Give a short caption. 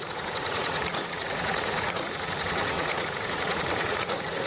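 ET1 model engine running free with no load on it, its drive belt to the generator taken off, making a fast, steady ticking clatter.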